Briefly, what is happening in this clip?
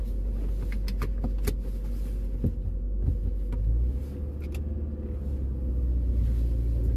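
Honda Prelude's petrol engine and road noise heard from inside the cabin while driving.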